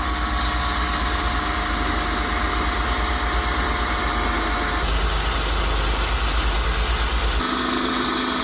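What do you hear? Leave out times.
Performax SuperMax 37x2 dual-drum sander running with a steady motor hum and sanding hiss as a wood slab feeds through.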